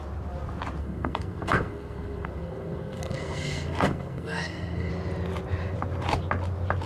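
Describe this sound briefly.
Kitchen knife chopping a corn cob into rounds on a wooden cutting board.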